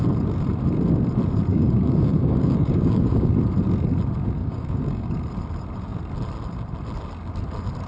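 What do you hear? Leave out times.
Wind and road rumble picked up by a handlebar-mounted action camera on a moving bicycle.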